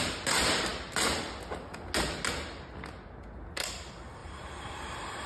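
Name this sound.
vinyl wrap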